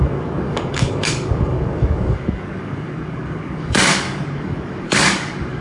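CO2 blowback airsoft pistol fired twice, about a second apart, each shot a sharp crack. Three faint clicks come a couple of seconds before the shots.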